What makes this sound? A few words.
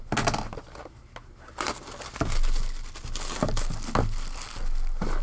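card pack wrapper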